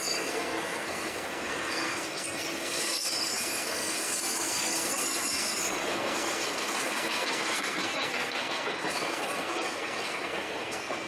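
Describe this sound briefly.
Triple Crown RoadRailer trailers on rail bogies rolling steadily past, with the wheels rumbling and clattering over the rail joints. High-pitched wheel squeals come and go several times.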